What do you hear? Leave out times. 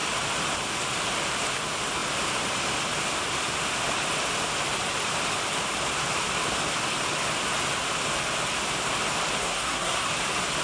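Small woodland waterfall, two cascades spilling over mossy rocks into a pool: a steady rush of falling water that does not change.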